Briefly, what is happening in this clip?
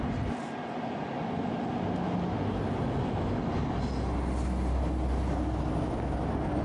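Road traffic: a steady rush of passing vehicles.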